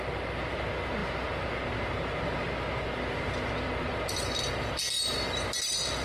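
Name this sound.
pipe wrench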